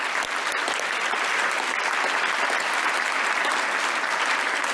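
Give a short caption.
A large audience clapping: steady applause.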